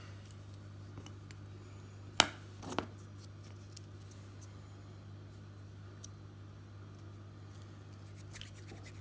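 Two sharp metallic clicks about half a second apart, a couple of seconds in, as a freshly soldered two-pin battery connector is freed from a helping-hands alligator clip. A steady low electrical hum runs underneath, with a few faint handling ticks and a light knock near the end.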